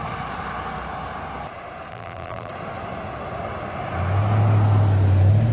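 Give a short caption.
Road traffic passing close by: a steady rush of tyre noise.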